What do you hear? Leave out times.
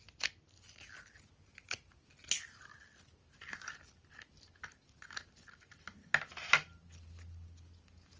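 Glitter slime being pulled and peeled by hand out of plastic containers: irregular sticky clicks, pops and crackles.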